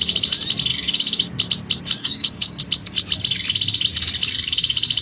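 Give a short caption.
Olive-backed sunbird calls: a fast, unbroken stream of high chirps, the lure call (suara pikat) used to draw sunbirds to the trap perch.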